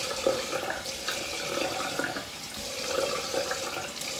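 Water running from a tap into a bathroom sink, steady, with uneven splashing.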